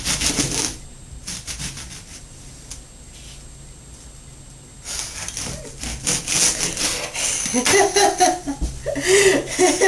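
A kitchen knife sawing through an orange on a cutting board in repeated short strokes, then a woman laughing for about three seconds near the end.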